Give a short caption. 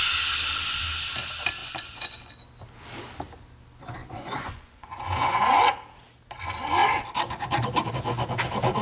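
Hand file rasping on a small metal plate clamped in a bench vise, filing down a tab on its edge.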